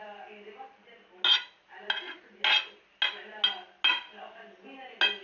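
Metal spoon clinking against a ceramic plate while mixing a rice salad, about eight sharp clinks at uneven intervals.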